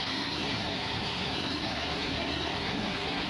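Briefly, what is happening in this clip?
Tractor-driven paddy thresher running steadily under load: a loud, even mechanical din of drum and fans with a constant low hum.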